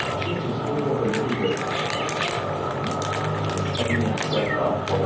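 Rose-ringed parakeet biting and tugging at a plastic snack wrapper: a run of sharp crinkles and ticks from the packet. Two short falling bird chirps come a little past three and a half seconds in.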